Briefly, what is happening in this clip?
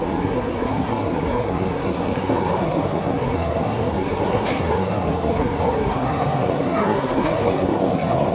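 Subway-station escalator running steadily, a continuous mechanical rumble from its moving steps and drive.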